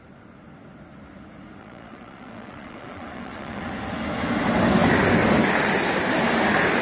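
ICE high-speed train coming in along the platform: a rushing noise that swells steadily over about five seconds as it approaches, then stays loud as the carriages go by.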